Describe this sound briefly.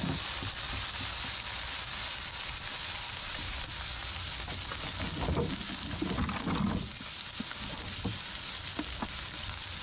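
Vegetables sizzling steadily as they stir-fry in hot oil in a pan, with a few knocks and scrapes of a utensil stirring them.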